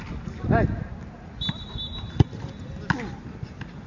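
A football struck and caught during goalkeeper drills: three sharp thuds of boot and gloves on the ball, the loudest about two and a half seconds in.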